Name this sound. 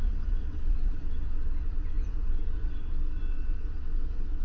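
diesel train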